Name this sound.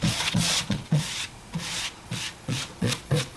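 paintbrush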